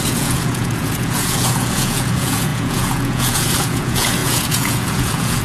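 Thin plastic bag wrapped around a cup crinkling and rustling as it is handled, in short spells that come and go.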